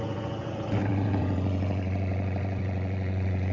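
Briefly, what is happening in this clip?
Car engine idling steadily.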